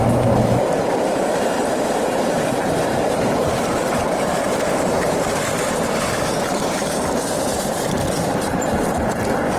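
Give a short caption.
Skateboard wheels rolling steadily over an asphalt path, giving an even rolling hiss.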